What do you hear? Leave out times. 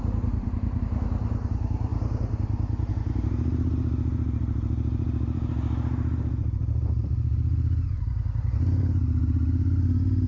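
Sport motorcycle engine running under way.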